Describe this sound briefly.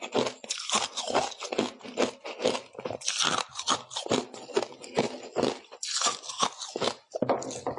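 Freezer frost and ice crunching in a fast, irregular run of crisp crunches, with some scraping.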